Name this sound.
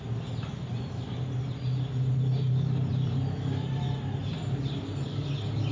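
hand tools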